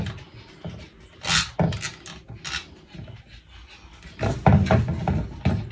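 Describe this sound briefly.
A round LED ceiling light fixture knocking and scraping in short, irregular bumps against the ceiling and its mounting hardware as it is held up and shifted to line up its screw holes.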